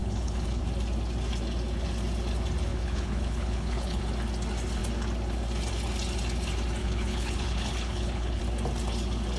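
Potatoes frying in a skillet: a steady sizzle with crackles and the scrape and tap of a spatula turning them, over a steady low hum.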